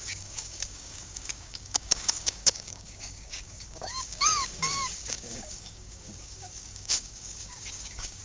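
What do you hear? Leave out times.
Five-week-old Polish Lowland Sheepdog puppies playing in the grass: small whimpers and yips.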